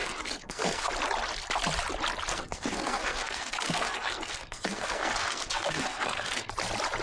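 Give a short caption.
River water rushing and splashing close by, a steady churning with many small sharp splashes and knocks.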